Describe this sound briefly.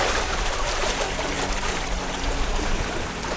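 Steady rush of water along the hull of a sailboat under way.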